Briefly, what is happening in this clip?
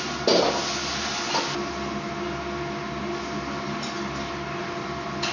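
Restaurant kitchen and dining-room sound: a steady hum of equipment with scattered clinks and clatter of dishes and utensils.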